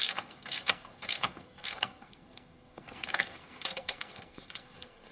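Steel Nord-Lock washers clinking as they are slid onto exhaust manifold studs: about eight sharp metallic clicks roughly half a second apart, with a pause about halfway through.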